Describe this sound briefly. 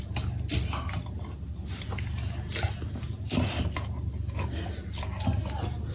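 A puppy biting and chomping at a rubber chew toy held out by hand, teeth clicking and snapping on the rubber at irregular moments.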